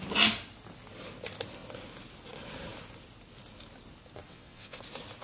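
Clear plastic deli cups being handled and one picked up: a short scrape about half a second in, then faint rubbing and light clicks of the plastic.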